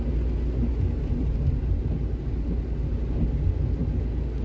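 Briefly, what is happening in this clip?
Steady low rumble of a car driving on a wet road, heard from inside the cabin.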